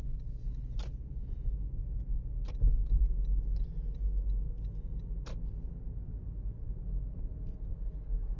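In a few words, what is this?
car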